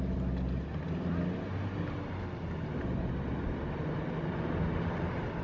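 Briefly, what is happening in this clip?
Car driving along, its engine and road noise heard from inside the cabin through an open side window, the engine's pitch shifting a few times.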